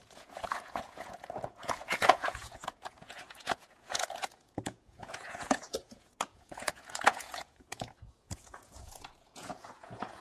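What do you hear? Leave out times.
Hands sliding and unwrapping shrink-wrapped cardboard trading card boxes.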